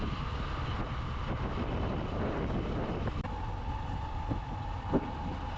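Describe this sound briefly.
Low, steady wind rumble on the microphone of a moving motorcycle, with no clear engine note.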